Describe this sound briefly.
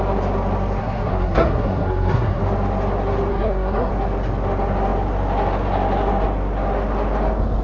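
1948 Ford 8N tractor's four-cylinder flathead engine running steadily as it drives a Woods M5 rotary brush cutter through overgrown brush.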